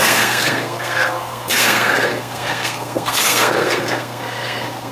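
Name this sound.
breathing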